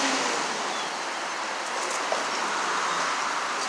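Steady rush of a shallow creek running over a rocky riffle. The low drone of a vehicle passing on the bridge above fades out just at the start, and there is a small click a little past halfway.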